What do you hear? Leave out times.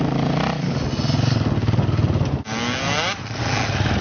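Dirt bike engines revving hard and dropping back again and again, the pitch rising and falling as the bikes are ridden and wrestled through tyre obstacles.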